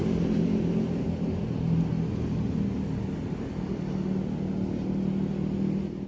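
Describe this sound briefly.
Road traffic.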